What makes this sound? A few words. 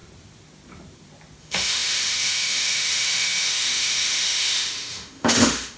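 electric screwdriver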